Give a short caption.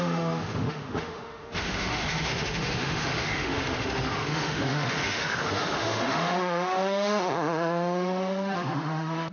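Rally cars' engines revving hard and falling back through gear changes as they pass, heard in several separate shots with sudden cuts between them.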